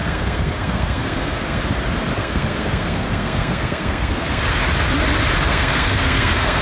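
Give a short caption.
Rushing water of Niagara Falls.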